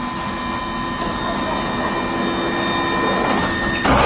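Metro train's door-closing warning, a steady multi-pitched tone lasting about three and a half seconds, followed about four seconds in by the sliding doors shutting with a loud thud.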